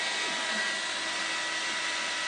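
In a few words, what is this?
hair dryer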